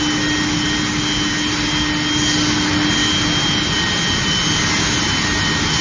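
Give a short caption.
Steady industrial noise of a running induction heating line for stainless steel bars: a constant hiss with several high, steady whines over it and a low hum that comes and goes.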